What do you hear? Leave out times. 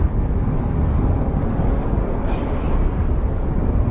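Steady wind rush on the microphone of a moving BMW G310 GS motorcycle, with the bike's single-cylinder engine and road noise underneath.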